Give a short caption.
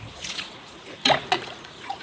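Cheburek deep-frying in hot oil in a cast-iron cauldron, with oil ladled over the pastry: scattered crackles and sharp pops.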